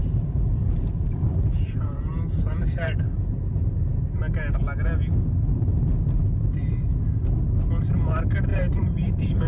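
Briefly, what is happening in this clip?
Loud, steady low rumble of a car's engine and tyres on the road, heard from inside the moving car's cabin.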